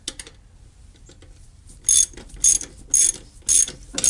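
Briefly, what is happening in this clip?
Socket ratchet wrench clicking as a pulley bolt on the mower deck is tightened back down.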